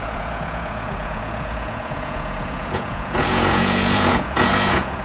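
Diesel engine of an all-terrain telehandler forklift idling steadily. About two-thirds of the way through comes a louder rushing noise lasting about a second and a half, with a short break in it.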